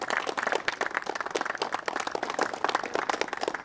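Applause: a group of people clapping their hands.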